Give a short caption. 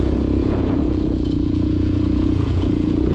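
Small motorcycle engine running steadily under way at an even pitch.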